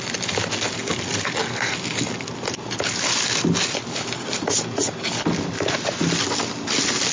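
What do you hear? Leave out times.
Packaging handled and torn by hand: irregular crackles, taps and tearing sounds with a few longer stretches of rustling.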